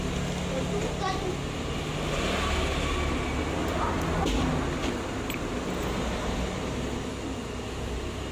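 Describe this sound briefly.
Steady low background rumble with faint distant voice-like sounds, and small clicks of a metal wristwatch case being handled on the bench.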